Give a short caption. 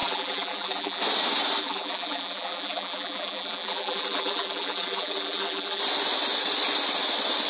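A 5-8 t/h wood chipper running, a loud, steady, hissing machine noise.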